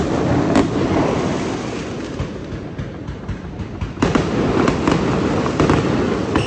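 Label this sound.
fireworks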